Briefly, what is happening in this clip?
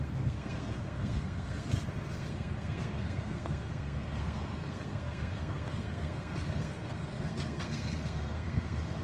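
Coal hopper wagons of a long freight train rolling past close by: a steady rumble of steel wheels on rail, with scattered sharp clicks of wheels over rail joints.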